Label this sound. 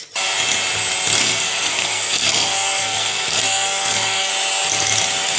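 hand mixer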